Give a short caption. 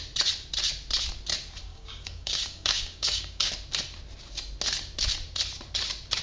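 A deck of cards being shuffled by hand.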